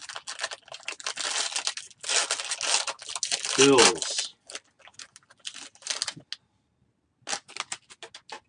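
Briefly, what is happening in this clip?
Foil wrapper of a trading-card pack being torn open and crinkled in irregular bursts.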